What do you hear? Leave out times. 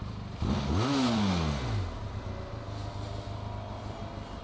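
Benelli TRK 502X parallel-twin motorcycle engine idling steadily.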